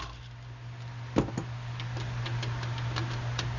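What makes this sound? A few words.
tools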